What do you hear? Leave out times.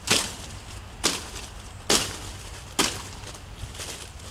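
Machete chopping through leafy undergrowth stems.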